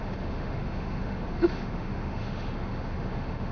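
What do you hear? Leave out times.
Steady low vehicle rumble heard inside a car's cabin.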